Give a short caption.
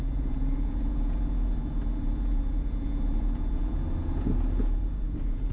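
The twin Austro AE300 turbo-diesel engines and propellers of a Diamond DA42, heard from inside the cockpit as a steady low drone at taxi power.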